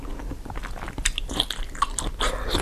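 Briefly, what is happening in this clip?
Close-up eating sounds of jelly being bitten and chewed: wet, squishy mouthfuls with a quick run of small crunchy clicks.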